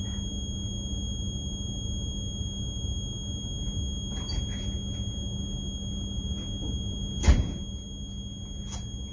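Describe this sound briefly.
Steady low rumble and constant hum of a container ship's machinery.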